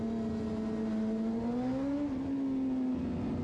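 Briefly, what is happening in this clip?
Suzuki GSX-R 600's inline-four engine idling at a traffic light.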